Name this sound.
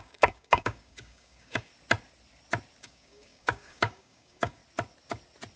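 chopping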